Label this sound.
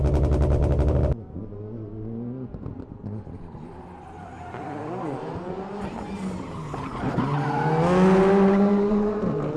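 rally car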